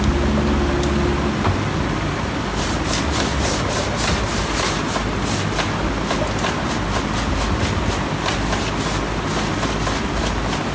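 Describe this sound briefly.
Small paintbrush dabbing and stroking chalk paint onto a wooden dresser: a quick, irregular run of short brushy taps and scrapes, working the colours into a blend.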